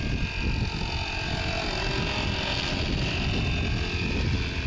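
FlyWing FW450 V3 electric RC helicopter in flight: a steady high whine from its motor and rotors, swelling about three seconds in, over a low uneven rumble.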